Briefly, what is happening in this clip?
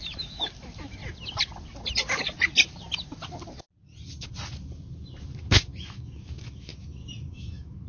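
Chickens clucking and calling while a mixed flock pecks at scattered grain.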